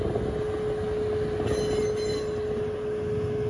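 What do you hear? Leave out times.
Sugarcane-train diesel locomotive hauling a rake of loaded cane bins past.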